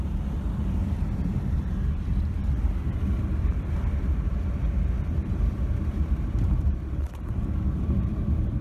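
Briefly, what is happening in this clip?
Steady low rumble of a car driving on a paved road, heard from inside the cabin: engine and road noise.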